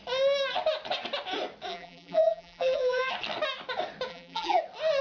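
Baby crying in a string of short, high-pitched wails that rise and fall in pitch, with brief catches of breath between them.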